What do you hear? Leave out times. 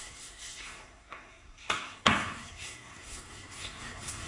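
A rolling pin rolling out a chapati on a round wooden board.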